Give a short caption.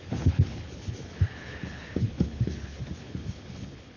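Marker writing on a whiteboard: soft, irregular knocks and taps with a faint scratching of the marker tip as words are written.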